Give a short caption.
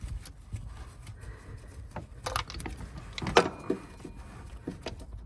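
Irregular metallic clicks and clinks of hand tools undoing the 8 mm bolts on an engine's thermostat housing, over a low steady hum.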